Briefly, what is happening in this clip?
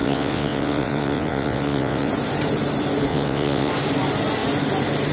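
Steady drone of plywood-factory machinery: a constant low hum with a thin high whine above it, unchanging throughout.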